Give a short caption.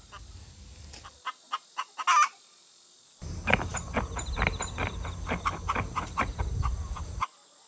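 Chickens clucking in runs of short repeated calls, with a few louder calls scattered through.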